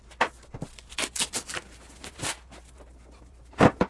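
Styrofoam packing being pulled apart and handled: a string of short rubs and creaks. One louder knock comes near the end, as the metal rack-mount network switch is set down on a wooden table.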